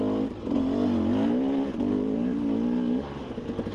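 KTM 300 two-stroke dirt bike engine revving up and down under throttle while riding. The note wavers repeatedly, eases off about three seconds in, and picks up again near the end.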